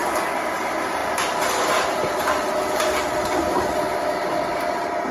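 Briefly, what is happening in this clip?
The electric drivetrain of a 1/14 Tamiya Grand Hauler RC truck whines steadily as it pulls.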